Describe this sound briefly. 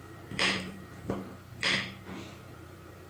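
Metal utensil stabbing raw chicken pieces and striking the ceramic plate beneath: three sharp clinks, with a few softer taps in between, as the chicken is pierced to take a marinade.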